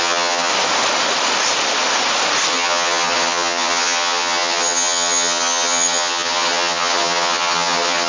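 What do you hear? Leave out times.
Tunnel car wash machine spraying water over a car, with its rotating brushes scrubbing: a steady rushing, hissing water noise.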